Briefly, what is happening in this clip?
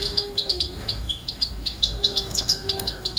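Himalayan (grey-crowned) goldfinch singing: fast twittering runs of high notes in several bursts, with a lower, slower note repeating underneath.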